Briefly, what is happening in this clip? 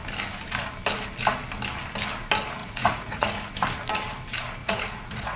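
Wooden spatula stirring peanuts, almonds, roasted gram and cashews as they fry in a little oil in a pan.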